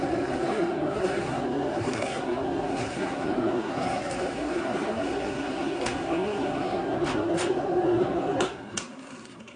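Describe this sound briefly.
Benchtop drill press running with a steady hum while drilling a clamped workpiece.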